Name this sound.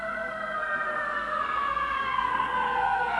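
siren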